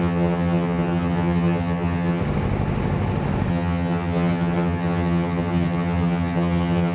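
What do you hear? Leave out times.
A motor vehicle engine running steadily at close range, a low continuous hum.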